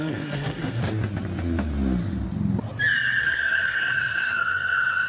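A car engine revving, its pitch sweeping up and down, for about three seconds. Then tyres start squealing abruptly as a V6 car does a burnout, a steady two-toned screech that falls slightly in pitch.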